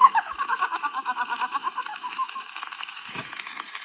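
A woman singer's rapid, high-pitched giggling laugh closing a 1928 novelty record: a quick run of short laugh pulses that trails off and fades.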